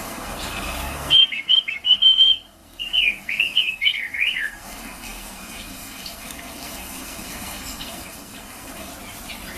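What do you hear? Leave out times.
Caged Leiothrix songbirds (red-billed leiothrix and silver-eared mesia) singing.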